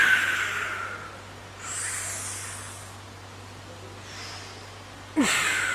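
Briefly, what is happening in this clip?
A person breathing hard through slow, heavy reps.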